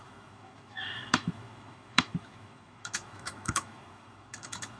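Typing on a computer keyboard: a handful of separate keystrokes, sparse and irregularly spaced, with a quicker little run of them near the end.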